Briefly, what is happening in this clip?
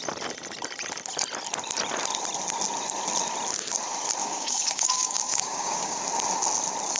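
Sped-up wind and road noise from a bicycle ride.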